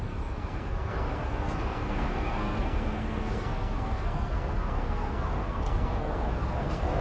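A siren sweeping rapidly up and down over a low rumble, growing steadily louder.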